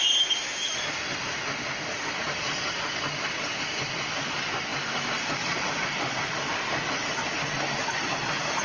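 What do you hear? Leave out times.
Steam locomotive running with a steady hiss of steam and the clatter of its wheels and rods on the rails.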